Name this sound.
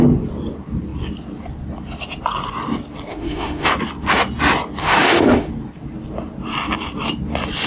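bread knife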